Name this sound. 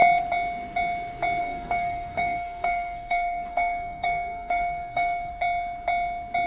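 level crossing bell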